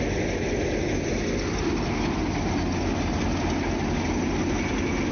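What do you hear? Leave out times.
Tractor-driven grain thresher running steadily under load, a Mahindra Yuvo Tech Plus 575 DI diesel tractor turning its drum and blower as straw is fed in and chaff is blown out. The tone shifts abruptly a few times.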